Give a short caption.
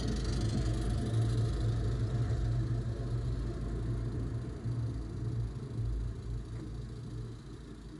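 Small model locomotive running along the track and passing close by.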